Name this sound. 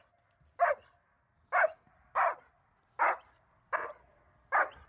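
dog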